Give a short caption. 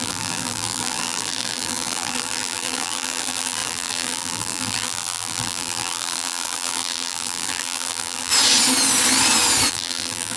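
Handheld electric drill running with its bit against the sheet-metal case of an arc welder.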